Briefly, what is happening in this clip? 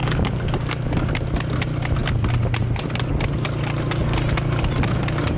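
A horse's hooves clip-clopping rapidly at a fast trot on a paved road as it pulls a two-wheeled cart, over a steady low rumble.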